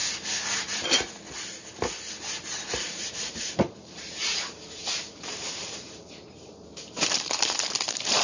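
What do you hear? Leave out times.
Crinkling and rustling of wrapping being handled, in irregular bursts with sharp clicks.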